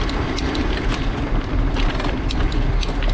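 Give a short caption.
Ride noise picked up by a GoPro on a bicycle: a steady, uneven low rumble of wind and tyres on the road.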